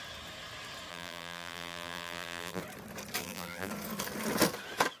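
Children's ride-on toys rolling on asphalt, a toy race car and a plastic big-wheel tricycle. A steady low hum joins about three seconds in, and a couple of sharp knocks come near the end as the toys bump together.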